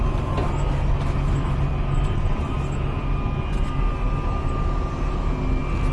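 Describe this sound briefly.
MAN Lion's City NG313 articulated diesel bus with a Voith automatic gearbox driving along, heard from inside the passenger cabin. A steady low engine drone runs throughout, with a whine over it that shifts slightly in pitch.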